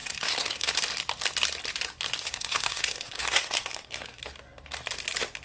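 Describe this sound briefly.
Close-up crinkling and crackling in a dense, continuous stream, broken by a few brief pauses.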